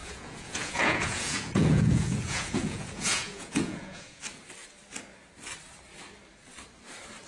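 A jiu-jitsu throw: a sharp smack about half a second in, then, about one and a half seconds in, a heavy thud as a body lands on the training mats, the loudest sound here. Lighter thuds and faint taps of bare feet and gi follow.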